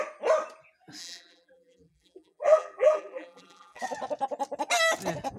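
Chickens clucking in short groups of pitched notes, then a faster string of clucks from about three and a half seconds in.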